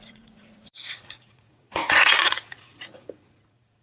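Metal case and brass mechanism of a Pico adding machine being handled as it is taken apart: a faint scrape about a second in, then a louder short metallic rustle and clink about two seconds in.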